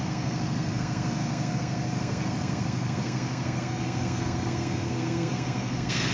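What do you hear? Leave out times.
Steady electric-motor hum of a running radial drill machine.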